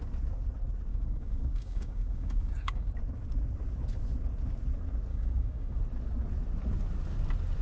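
Pickup truck cab while driving: a steady low rumble of engine and road noise, with the truck towing a heavy trailer-mounted lagoon pump. A small click about two and a half seconds in.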